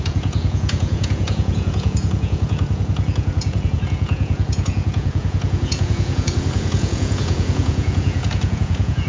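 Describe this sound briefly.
Honda Supra's single-cylinder four-stroke engine idling steadily, heard close at the clutch-side crankcase cover, with light scattered ticking over the even run.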